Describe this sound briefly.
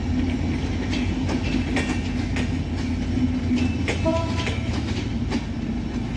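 Bangladesh Railway intercity passenger coaches rolling past at speed, their wheels clattering over the rail joints in a continuous run of clicks over a steady low hum.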